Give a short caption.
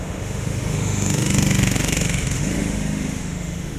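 An engine passing by.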